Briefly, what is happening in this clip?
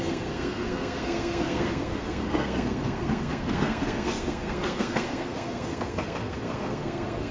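Freight train of double-stack intermodal container well cars rolling past close by: a steady rumble and clatter of wheels on rail, with a steady low hum and occasional sharp clicks.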